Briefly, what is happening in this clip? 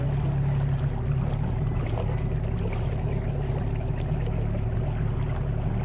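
Hidea 9.9 outboard motor running at a steady speed, pushing the inflatable boat along over water and wind noise.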